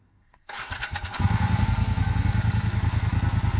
sounds of triumph bonneville speedmaster motorcycle stereo
various sounds of a bonneville speedmaster motorcycle
bonneville, motorcycle, speedmaster